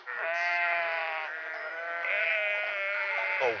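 Goat bleating: one long, wavering bleat lasting about three seconds.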